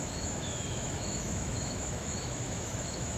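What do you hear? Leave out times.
Insects trilling.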